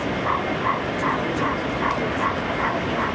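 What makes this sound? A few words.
pulsing tone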